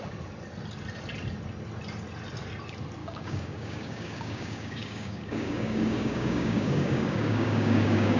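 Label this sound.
flowing water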